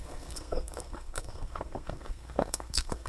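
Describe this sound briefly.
Close-miked chewing of a mouthful of spaghetti bolognese: many small, irregular wet mouth smacks and clicks, quiet throughout.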